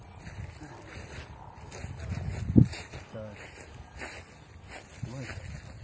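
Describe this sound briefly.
Footsteps through grass and rustling of a handheld phone as it is carried along, under faint, intermittent voices.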